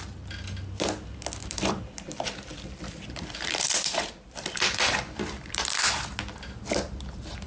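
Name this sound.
slime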